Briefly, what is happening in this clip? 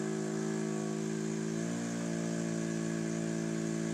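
CPAP mask making a steady droning hum over a hiss of air.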